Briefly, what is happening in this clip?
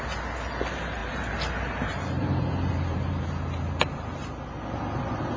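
A motor or engine runs with a steady low hum whose pitch shifts a couple of times.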